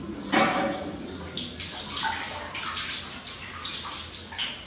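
Water splashing and sloshing in a large metal basin as a baby monkey swims and paddles about in it, in irregular splashes, loudest about half a second in and again around two seconds in.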